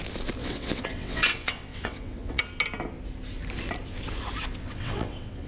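Steel motorcycle grab rails clinking as they are handled and set down side by side on the workshop floor, with a few sharp metallic clinks around one and a half and two and a half seconds in.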